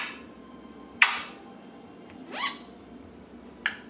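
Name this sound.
parrot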